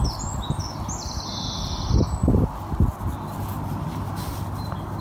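Birds chirping faintly at a high pitch, with three or four dull low thumps about one and a half to two and a half seconds in that are the loudest sounds.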